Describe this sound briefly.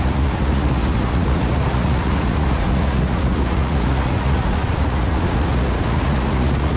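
Steady rushing noise of a car driving in the rain, mostly tyres on wet pavement with wind over the car, unbroken and even throughout.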